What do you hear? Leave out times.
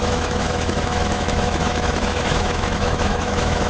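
A steady mechanical hum: a constant low drone under an even hiss, with two faint steady tones, unchanging throughout.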